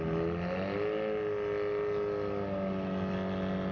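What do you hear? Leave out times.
Twin-turbo small-block Chevy V8 drag car idling steadily.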